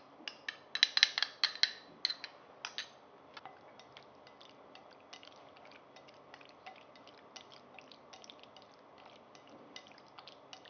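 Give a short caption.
A utensil clinking against a glass bowl as sliced raw bonito is mixed with sauce.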